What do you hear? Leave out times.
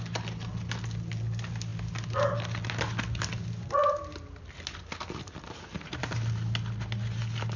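Plastic mailer bags and packaging being handled while woven plant baskets are unpacked.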